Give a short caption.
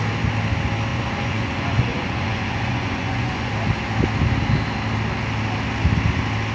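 Diesel engines of heavy construction machinery running steadily with a low drone.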